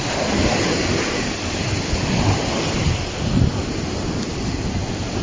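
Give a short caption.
Small waves breaking and washing up the sand, with wind rumbling on the microphone.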